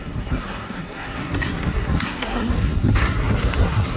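Mountain bike rolling down a dirt trail: tyre rumble and frame rattle with scattered clicks, under wind buffeting the GoPro microphone, growing louder over the second half.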